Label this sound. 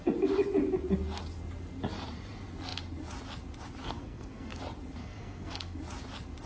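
dog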